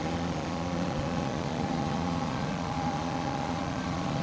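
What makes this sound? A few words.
washing machine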